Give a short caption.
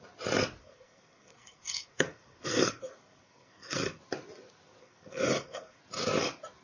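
Scissors cutting through folded cotton jersey fabric.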